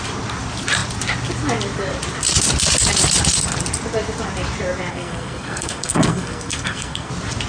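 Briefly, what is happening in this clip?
Two poodles playing on wet concrete: scattered clicks and scuffs throughout.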